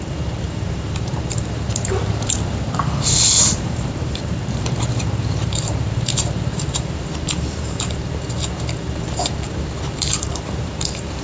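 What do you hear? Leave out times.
Close-miked chewing of chow mein noodles, with many short wet mouth clicks and smacks scattered throughout.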